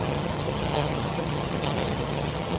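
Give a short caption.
Running sound inside a Yamagata Railway YR-880 light diesel railcar at steady speed: a continuous drone of engine and rolling wheels, with frequent clicks as the wheels pass over rail joints.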